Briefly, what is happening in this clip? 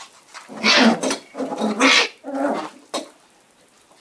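Shiba Inu puppies play-fighting, yelping and barking in short bursts.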